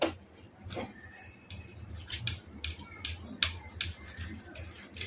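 Homemade mawa (khoya) being grated on a flat stainless steel hand grater resting on a steel plate: faint, quick scraping strokes, about two a second.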